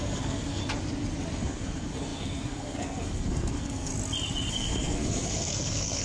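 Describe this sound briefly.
Busy road traffic: the engines of auto-rickshaws and other vehicles run steadily, with short, high vehicle-horn toots sounding several times, and people talking in the street.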